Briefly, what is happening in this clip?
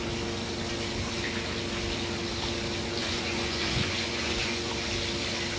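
Steady rushing background noise with a low, even hum underneath.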